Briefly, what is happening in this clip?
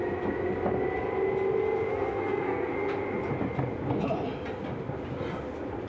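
Seibu 2000 series electric train heard from inside the car.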